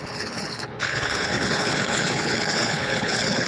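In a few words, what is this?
welding arc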